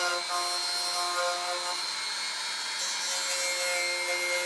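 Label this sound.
rotary tool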